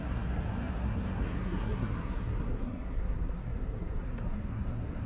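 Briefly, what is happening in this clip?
Cab noise of a Dennis Eagle Elite refuse truck driving slowly: a steady diesel engine rumble with road noise, swelling a few times as it pulls away.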